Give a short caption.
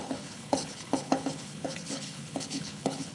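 Pencil writing on paper.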